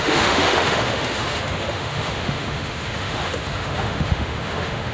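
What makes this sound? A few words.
waves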